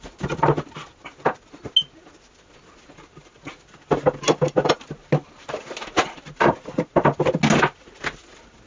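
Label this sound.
knocking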